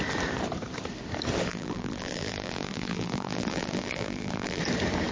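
Fishing reel being worked while playing a hooked kokanee: faint scattered clicks and light rattles of the reel and rod, with a thin whine here and there.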